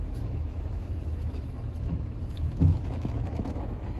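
Rain falling on a car, heard from inside the cabin as a steady low rumble, with two dull thumps, one at the start and one nearly three seconds in.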